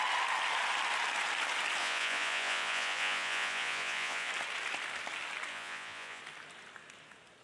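Large arena crowd applauding, the clapping dying away steadily over several seconds.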